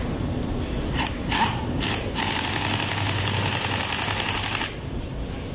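Pneumatic impact wrench hammering on a bolt of a hydraulic gear pump: two short bursts, then one longer run of about two and a half seconds that stops abruptly.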